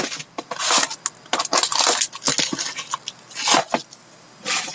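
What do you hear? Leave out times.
Plastic wrapping on a trading-card pack crinkling and tearing in irregular bursts as it is pulled open and the cards are handled.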